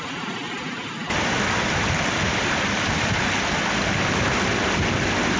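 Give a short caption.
Steady rush of flowing water from a small concrete weir spillway.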